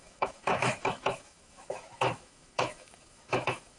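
Writing on a lecture board: a run of short, sharp, irregular taps, about ten in four seconds, some coming in quick pairs or threes.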